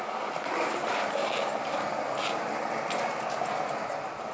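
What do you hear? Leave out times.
Skateboard wheels rolling along a hallway floor in a steady rumble, with irregular clicks as they run over the floor joints.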